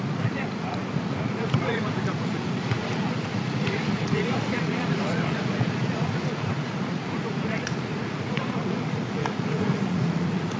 Neringos sav., Lithuania - Beach Volleyball
Recordist: Tornike Khutsishvili
Description: On the beach on a clear day. People talking, playing volleyball, waves and crickets in the background. Recorded with ZOOM H2N Handy Recorder.
29 July 2016